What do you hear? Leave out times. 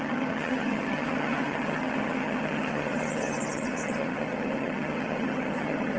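Passenger train running past, a steady rumble of wheels on rails.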